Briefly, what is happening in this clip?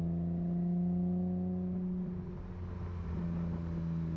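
A BMW E30 320i's 2.0-litre M20 straight-six running through a Scorpion half exhaust, picked up at the rear bumper, accelerating through the gears.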